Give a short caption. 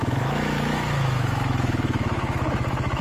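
KTM 400 EXC's single-cylinder four-stroke enduro engine.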